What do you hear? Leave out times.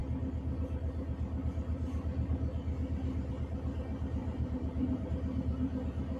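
Class 66 diesel-electric locomotive's two-stroke V12 diesel engine running steadily under power, heard from aboard, with a fast, even throb.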